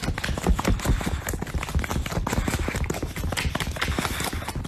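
A dog nuzzling and licking a person's face right at the phone's microphone: a fast, irregular run of clicks and rustles over a low rumble.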